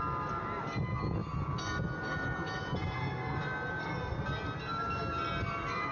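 Bells of the Munich Rathaus-Glockenspiel playing a tune: struck notes ring on and overlap, with a new note starting every so often.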